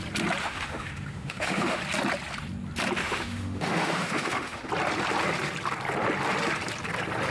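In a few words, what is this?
water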